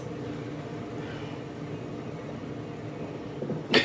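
A steady low drone from the TV episode's soundtrack playing in the room, with a short sharp sound at the very end.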